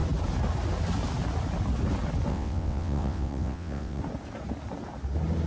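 Open-sided safari ride truck's engine running with road noise as it drives over a dirt track, and wind buffeting the microphone. The engine hum eases for about a second around four and a half seconds in, then picks up again.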